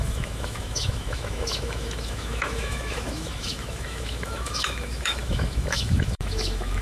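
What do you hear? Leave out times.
Metal ladle clinking against a ceramic soup bowl and an aluminium pot while fish soup is ladled out.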